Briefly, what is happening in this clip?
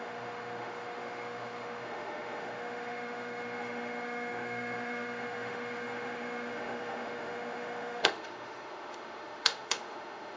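Milling machine's motor running with a steady hum as it drives a tap into an aluminium tube.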